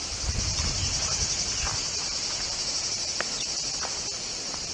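A steady, high-pitched chorus of cicadas shrilling with a fast, even pulse.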